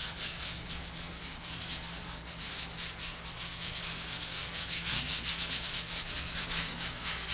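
Fingertips rubbing and blending soft chalk on a drawing in rapid repeated strokes: a dry, scratchy hiss that grows louder toward the end.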